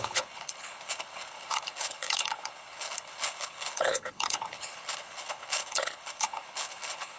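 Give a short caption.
Steel wheel brace clicking and clinking on a pickup's wheel nuts as they are undone, in irregular metallic clicks with a few heavier knocks.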